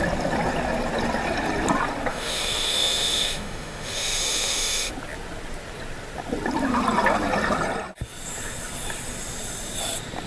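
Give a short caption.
A scuba diver breathing through a regulator underwater.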